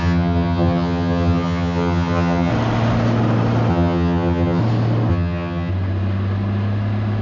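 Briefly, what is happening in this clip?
Heavy diesel machinery running steadily: a skid-steer loader carrying hay bales, and a Rotochopper hay grinder chopping hay. The deep engine hum jumps to a new pitch abruptly several times.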